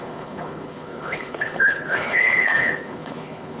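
A person whistling one soft, thin note for about a second and a half, wavering and then rising slightly, starting a little over a second in. Faint sticky clicks come from slime being worked in the hands.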